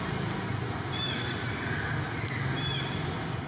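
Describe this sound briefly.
Outdoor ambience: a steady low hum.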